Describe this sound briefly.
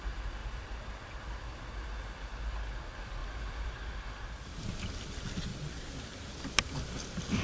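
Wind buffeting the microphone of an action camera mounted low on a kayak, with water sloshing against the hull and a few sharp clicks.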